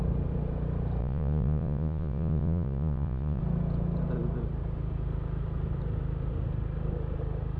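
Motorbike engine running steadily while riding, with wind and road noise rushing over the microphone. A single sharp click comes near the end.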